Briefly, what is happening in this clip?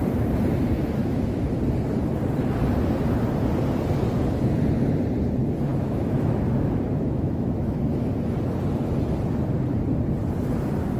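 Small ocean waves breaking and washing up a sandy beach.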